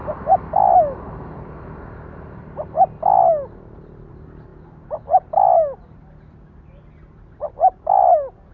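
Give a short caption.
Spotted dove cooing.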